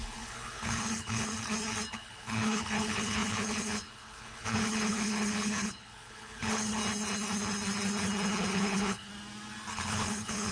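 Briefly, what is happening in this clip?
High-speed rotary tool running a small burr into the aluminium intake port of an Echo CS-670 chainsaw cylinder, porting it by grinding out a corner and roughing up the casting. The motor's hum is steady, and the rasping cut comes and goes in about six bursts as the burr is pressed in and eased off.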